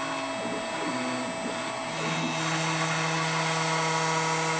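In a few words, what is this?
CNC router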